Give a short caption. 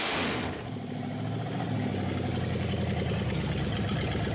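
Fuel-injected 5.9 Magnum 360 cubic-inch V8 with a straight pipe, running loud on its first start-up with a slightly lumpy idle, put down to old spark plugs.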